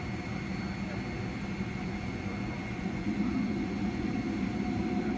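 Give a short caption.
Cabin noise of a Boeing 757-300 taxiing: a steady engine hum with a low rumble from the wheels on the concrete.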